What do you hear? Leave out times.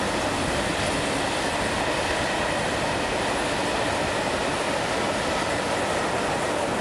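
Freight train of mixed wagons rolling past at close range.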